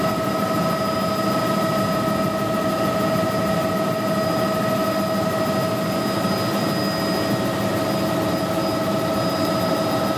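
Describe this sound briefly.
Turbine helicopter in flight heard from inside the cabin: a steady engine whine with a few high tones over dense rotor and engine noise, unchanging throughout.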